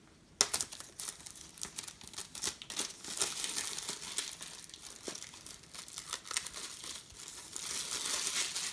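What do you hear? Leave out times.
Packaging wrap being crinkled and torn as a box is unwrapped.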